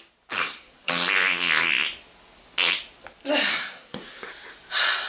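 A string of farts, about five in all: a short one, then a drawn-out pitched one lasting about a second, then shorter ones spaced out.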